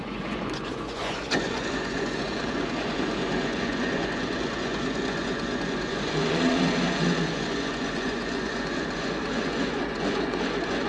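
Tow truck engine running steadily, with a sharp click about a second in and a brief hum of several pitched tones over it about six seconds in.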